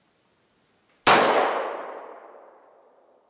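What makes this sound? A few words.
pistol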